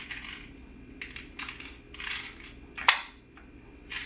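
Hard plastic toy parts being handled: tiny Polly Pocket figurines clicking and clattering against a plastic compact playset as they are pushed into place, with one sharper click about three seconds in.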